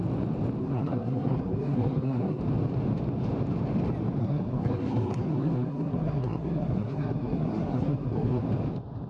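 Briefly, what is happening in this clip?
Steady low cabin roar of an Airbus A330-300 in its climb after takeoff: engine noise and rushing airflow heard inside the cabin at a window seat over the wing.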